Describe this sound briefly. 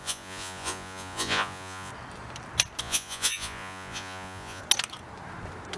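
Sharp metallic clicks and clinks, a dozen or so, as a gas heating torch is handled and set against a steam locomotive's eccentric.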